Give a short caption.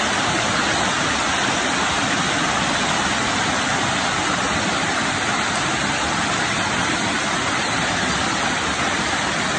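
Creek water running steadily over rocks and small cascades, a continuous rushing hiss.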